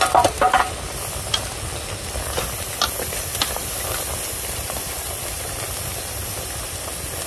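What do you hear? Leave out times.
A pot of chopped wild bulbs boiling over a wood fire with a steady hiss.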